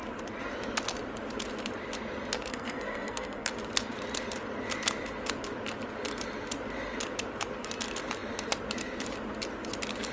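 Plastic mirror cube being turned by hand: its layers clicking and clacking at an irregular pace as the pieces are moved.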